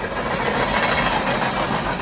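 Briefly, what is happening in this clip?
Freight train cars, flatcars and boxcars, rolling steadily past, their steel wheels running on the rails with a continuous rumble.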